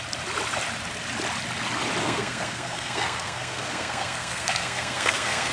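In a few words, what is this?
ocean waves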